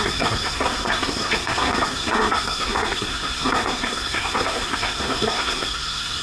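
Light splashing and dripping of water as blanched squid tubes are fished out of a pot of hot water and dropped into a bowl of cold water: a run of soft, irregular splashes that stops about five and a half seconds in.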